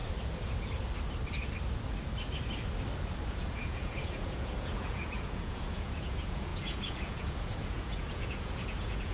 wugu, New Taipei City - Mangrove
台北市 (Taipei City), 中華民國, 11 January, ~13:00